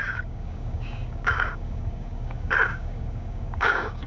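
A young boy imitating a bumblebee buzzing in his ear with his voice: four short, breathy bursts about a second apart that sound like choking, over the low rumble of a car cabin.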